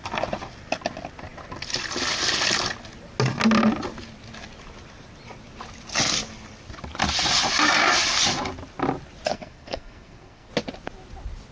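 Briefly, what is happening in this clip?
Dishes being washed by hand in plastic basins: water splashing and sloshing in bursts.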